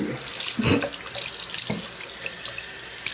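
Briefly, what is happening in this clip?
Bathroom sink tap running while a face is washed.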